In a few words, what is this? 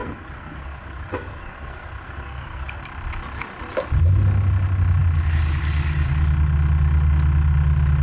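engine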